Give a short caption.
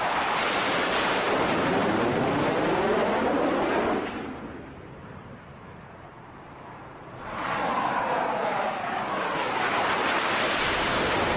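Twin-engine F/A-18 Hornet jet flying a low, slow pass with its landing gear down.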